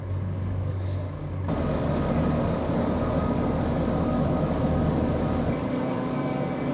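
Heavy construction machinery running steadily, a low engine hum. About one and a half seconds in it becomes louder and fuller, with several steady tones over it, and the lowest hum drops out about five and a half seconds in.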